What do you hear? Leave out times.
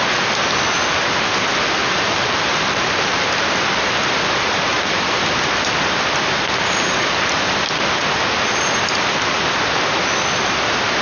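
Steady heavy rain pattering over a campfire cook site.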